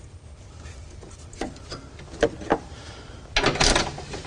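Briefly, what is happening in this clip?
Hand ratchet wrench loosening the radiator's mounting bolts.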